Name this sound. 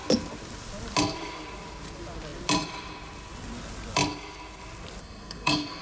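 metronome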